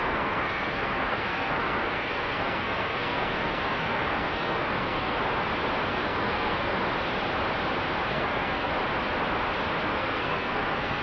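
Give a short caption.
Steady loud rushing noise of wind and spinning propellers picked up by the onboard camera of a Mini Drak FPV quadcopter in fast flight, with a faint steady tone under it.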